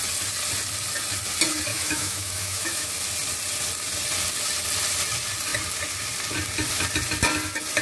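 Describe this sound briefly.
Diced onion, potato and carrot sizzling in hot oil with whole spices in a stainless steel pan, stirred with a steel ladle that scrapes and clicks against the pan now and then.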